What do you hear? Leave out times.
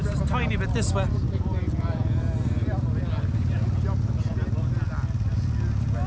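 Motocross bike engines running loudly, heard close up.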